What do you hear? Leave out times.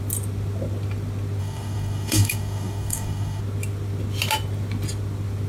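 Flush-cut side cutters snipping the excess wire leads off resistors on a through-hole circuit board.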